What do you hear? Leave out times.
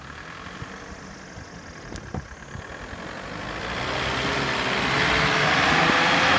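Force Gurkha off-roader's engine running at low revs as it crawls over rough ground, with a few scattered knocks.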